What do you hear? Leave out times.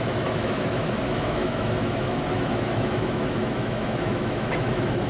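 M62 diesel locomotive heard from its cab, its engine running steadily while hauling a loaded tank train, with wheel and rail noise throughout.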